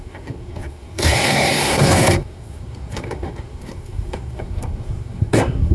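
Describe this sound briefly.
Cordless drill-driver spinning in four short runs, backing out the mounting screws of a trailer brake controller under a pickup's dash, with clicks and knocks of handling tools and plastic parts between the runs.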